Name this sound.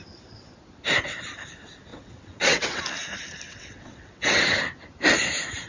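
breathing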